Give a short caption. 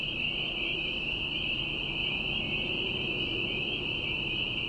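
A dense chorus of spring peepers: many short, high, rising peeps overlapping into one continuous shrill ringing.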